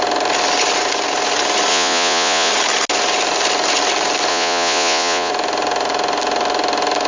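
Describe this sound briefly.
A steady droning hum made of several held tones over a constant hiss.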